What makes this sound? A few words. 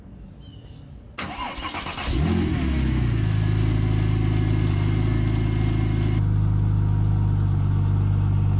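car engine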